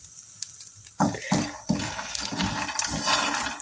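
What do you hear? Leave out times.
Roasted groundnuts and corn kernels rattling and scraping against a frying pan as they are stirred with a wooden spatula, in quick uneven strokes with two short pauses. They are being stirred to dry off the salt water poured over them.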